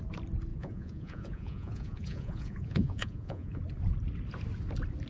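Wind buffeting the microphone over choppy water, with small waves lapping against a plastic kayak hull and scattered irregular clicks and taps.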